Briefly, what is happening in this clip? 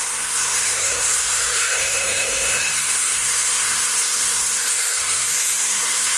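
Electric drill with a wire brush spinning up and scouring bare and rusty metal: a steady, loud scraping hiss over the drill motor's whine.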